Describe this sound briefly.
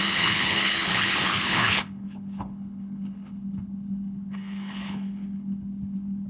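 Power drill boring a hole through 2-inch PVC pipe.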